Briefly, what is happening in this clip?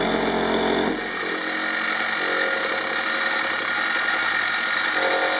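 Clarke CMD300 (Sieg X2) mini milling machine running with a steady high whine as an end mill cuts a metal part.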